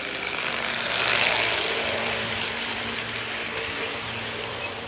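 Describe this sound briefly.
HO scale model trains running on the layout.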